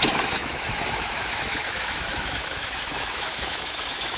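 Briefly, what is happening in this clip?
Airbus A380-800's four jet engines at takeoff thrust, a steady distant roar as the airliner lifts off and climbs away, with low buffeting on the microphone.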